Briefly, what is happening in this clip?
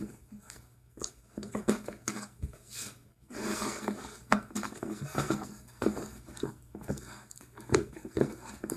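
Plastic spoon stirring and scraping a thick, still-sticky mix of shampoo and cornstarch in a plastic container: a busy run of short wet clicks.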